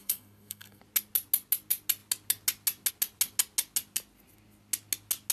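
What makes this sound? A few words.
stone abrading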